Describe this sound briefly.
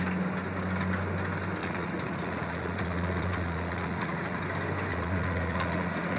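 Small rice combine harvester's diesel engine and threshing machinery running steadily as it cuts through the standing rice.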